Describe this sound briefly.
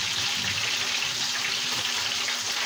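Pieces of fish frying in hot oil in a skillet: a steady sizzle.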